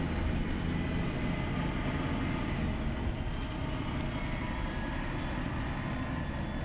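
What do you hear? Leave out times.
Mercedes-Benz O405GN articulated bus driving, heard from inside the passenger cabin: its six-cylinder OM 447h diesel engine runs steadily under road noise.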